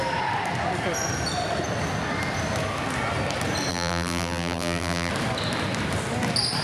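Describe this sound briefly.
Basketball being played on an indoor hardwood court: many short, high sneaker squeaks on the floor through most of the stretch, over a bouncing ball and indistinct voices echoing in the gym.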